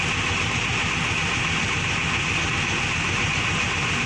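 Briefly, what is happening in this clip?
Sumitomo SH350 excavator's six-cylinder Isuzu diesel running steadily, heard from inside the cab as a dense low pulsing. It is running on failing injectors: numbers 5 and 6 dead and 1 to 4 dribbling instead of spraying, the cause of its thick black smoke and low power.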